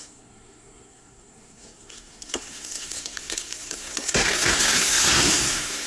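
A beaver-gnawed tree cracking and splintering at its chewed-through base, the sharp cracks coming faster and faster. About two-thirds of the way through, the tree crashes down through the branches to the ground, then the crash fades.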